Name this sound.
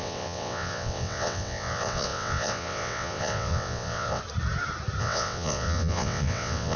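woodpecker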